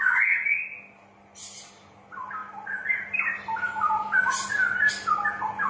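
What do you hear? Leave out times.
Straw-headed bulbul (cucak rowo) singing: fast, rich warbling phrases that leap up and down in pitch.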